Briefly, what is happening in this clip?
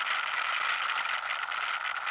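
ATV engine running steadily while riding a dirt trail.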